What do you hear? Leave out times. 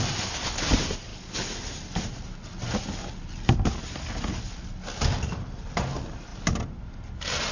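Clear plastic trash bags rustling and crinkling in bursts as they are rummaged through by hand in a dumpster, with scattered sharp knocks of boxes and hard items being moved.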